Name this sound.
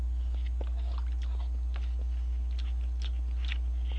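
chewing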